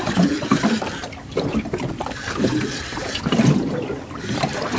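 Sea water lapping and slapping against the hull of a small boat drifting at sea, in irregular splashes about once a second.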